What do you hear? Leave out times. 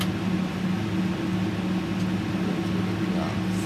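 Steady drone of an airliner's jet engines and airflow heard inside the cabin on descent, a hum at several steady low pitches over a rushing noise.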